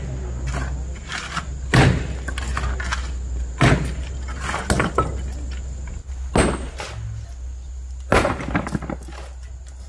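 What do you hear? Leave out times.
Hammer blows on rock.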